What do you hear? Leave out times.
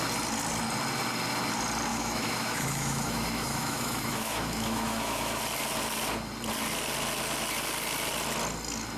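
Milling machine with an end mill cutting through a brass padlock body: the spindle motor running steadily with a steady high whine under the noise of the cut.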